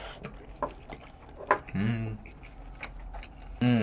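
Close-miked eating of tteokbokki: wet mouth clicks and chewing, with a short hummed "mmm" of enjoyment about two seconds in and again near the end.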